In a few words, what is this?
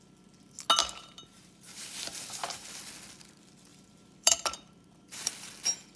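ice cubes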